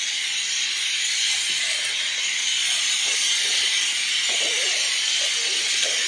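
A steady hiss, with a girl humming a wavering tune through closed lips from about three seconds in.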